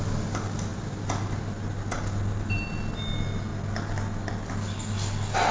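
Passenger elevator car in motion, heard from inside the cab: a steady low hum with a few faint clicks. A louder burst of sound comes just before the end, as the car reaches the floor.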